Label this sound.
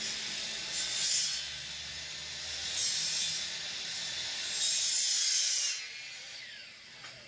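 ratchet wrench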